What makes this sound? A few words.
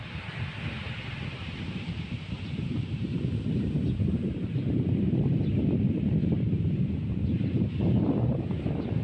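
wind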